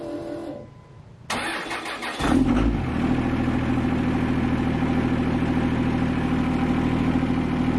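2001 24-valve Cummins 5.9 L inline-six turbodiesel cold-started after three days unplugged in about 20°F weather. The freshly rebuilt Denso starter, with new contacts and plunger, cranks for about a second, and the engine fires at once, about two seconds in, then settles into a steady idle.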